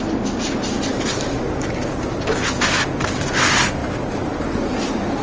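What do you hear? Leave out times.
Paper rustling and crackling as a kitten bats at and drags a glossy card across the carpet, in short scattered bursts.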